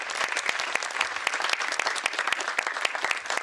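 A small audience clapping steadily, many hand claps overlapping.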